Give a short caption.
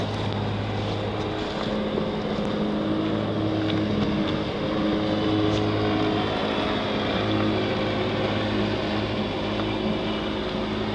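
A steady motor hum at an unchanging pitch.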